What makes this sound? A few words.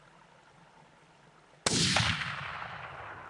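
rifle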